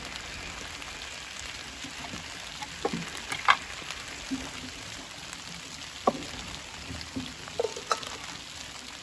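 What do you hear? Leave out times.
Kitchen knife slicing vegetables on a wooden cutting board.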